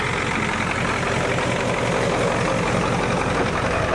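Ford diesel truck engine idling steadily.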